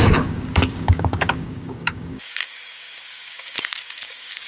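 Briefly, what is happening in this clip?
Typing on a computer keyboard in quick irregular bursts of keystrokes as a terminal command is entered.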